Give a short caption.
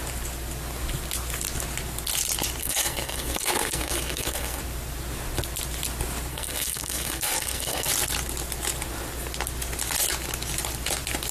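Foil wrappers of 2021 Panini Contenders football card packs crinkling and tearing as they are opened by hand, in irregular sharp crackles.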